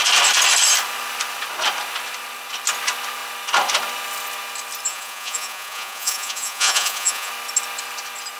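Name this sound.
chain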